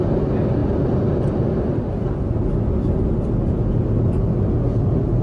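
Steady in-flight cabin noise of an Airbus A350-900: an even low rumble and airflow hiss from the engines and air rushing past the fuselage, with a few faint clicks.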